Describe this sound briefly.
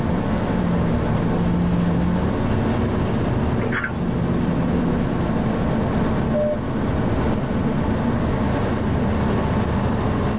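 Aircraft pushback tug running steadily under load as it pushes the airliner back, a loud even drone with faint steady tones.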